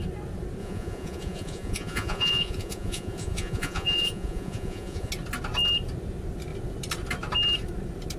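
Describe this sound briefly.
Steady low rumble of an idling car heard from inside the cabin.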